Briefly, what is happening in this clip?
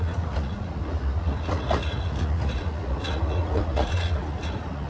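Narrow-gauge railway coach running along the track: a steady low rumble of wheels on rail.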